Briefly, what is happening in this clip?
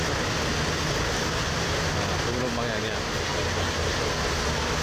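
Steady low rumble of idling bus engines.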